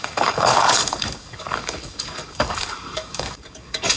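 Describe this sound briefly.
Irregular crunches and knocks of ice being broken from icicle-hung rock and gathered into a metal pot.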